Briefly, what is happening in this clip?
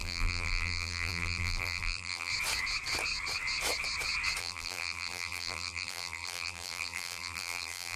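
Steady night chorus of frogs trilling.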